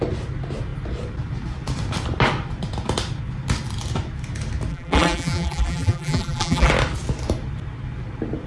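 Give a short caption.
Toy packaging and small plastic toy pieces being handled: scattered sharp clicks and taps.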